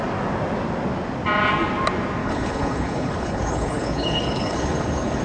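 City street traffic noise, with a short car horn toot about a second in and a few faint high-pitched tones near the middle.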